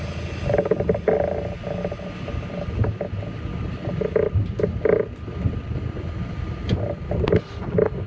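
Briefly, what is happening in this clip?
R32 subway train running along an elevated track: a steady rumble from the wheels and running gear, with frequent irregular clacks from the wheels crossing rail joints.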